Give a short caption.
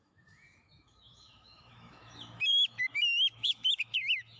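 Oriental magpie-robin singing.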